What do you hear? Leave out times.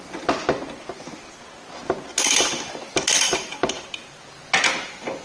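Ratchet wrench with an 8 mm socket clicking in short bursts, mixed with scattered knocks of the tool, while loosening the mounting bolt of a scooter's ignition coil.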